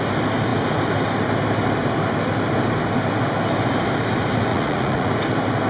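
Steady rush of breath blown through a narrow tube, inflating a balloon inside a glass bottle, held evenly for several seconds.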